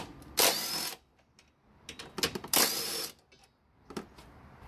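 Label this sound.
cordless drill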